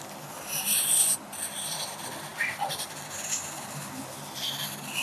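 Pencil scratching on paper as a calligraphy capital G is written in slow strokes, with a louder stroke about a second in.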